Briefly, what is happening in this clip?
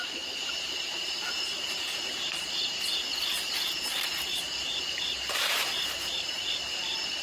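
Night insects trilling in a faint, steady, high chorus.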